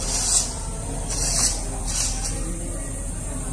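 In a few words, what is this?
servo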